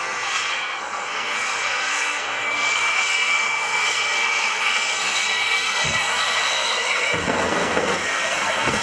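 The Flash Fire jet truck's Pratt & Whitney J34 turbojet running at full power with the afterburner lit: a loud, steady jet noise with a high turbine whine over it, and deep rumbling surges breaking in from about five and a half seconds in.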